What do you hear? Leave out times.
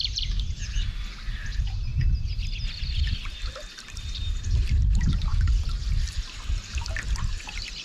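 Water trickling and lapping around a canoe.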